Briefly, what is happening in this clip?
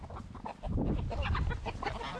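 A flock of chickens clucking and calling.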